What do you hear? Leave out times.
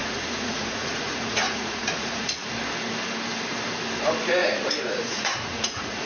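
Flat rice noodles, Chinese broccoli, chicken and egg stir-frying in a wok over a high gas flame: a steady sizzle.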